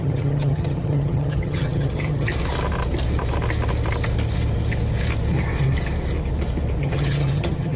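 Steady low rumble inside a car cabin, with faint wet clicks of chewing over it as a mouthful of sandwich is eaten.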